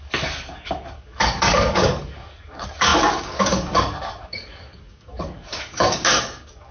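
Irregular metal clanks, knocks and rattles of tools and parts being handled in a truck's engine bay, a handful of sharp clatters a second or so apart.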